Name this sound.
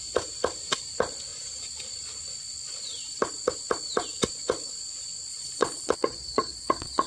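chopping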